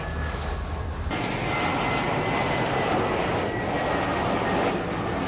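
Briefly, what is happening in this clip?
Jet airliner engines: a steady rushing jet noise with a faint whine slowly falling in pitch.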